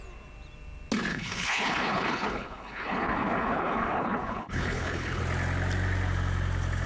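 A single hunting-rifle shot about a second in, followed by a longer rolling rumble. From about four seconds in, the engine of an open-top 4x4 runs steadily with a low hum.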